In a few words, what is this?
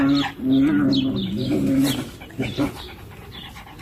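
dog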